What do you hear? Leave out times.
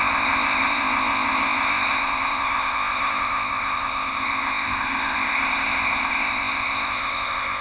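Ducati Panigale V4's V4 engine on a track lap.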